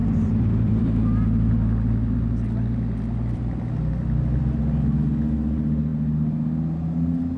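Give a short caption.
KTM X-Bow GT-XR's turbocharged five-cylinder engine running steadily at low speed as the car rolls past.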